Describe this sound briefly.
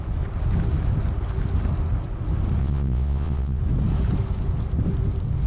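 Wind buffeting the microphone, a loud gusty rumble.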